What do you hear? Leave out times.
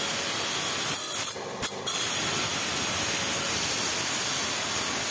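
A rough green stone held against a spinning wet grinding disc, a steady harsh grinding noise as the stone's outer skin is ground away before polishing.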